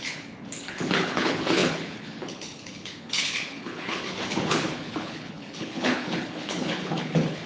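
Packaging being handled and opened by hand: irregular rustling and scraping, with several sharp knocks, the loudest about three seconds in.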